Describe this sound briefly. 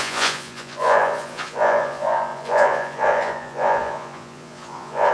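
A dog barking repeatedly in short runs of barks.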